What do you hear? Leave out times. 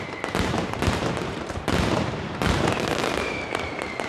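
Mascletà: strings of masclet firecrackers going off in dense, rapid chains of bangs.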